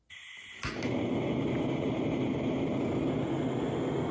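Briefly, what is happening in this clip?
Project-03 gas-cartridge blowtorch.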